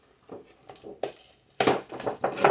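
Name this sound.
plastic packaging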